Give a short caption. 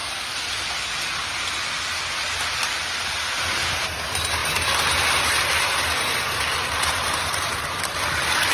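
Plarail battery-powered toy trains running on plastic track: a steady whirring rattle of small motors, gears and plastic wheels.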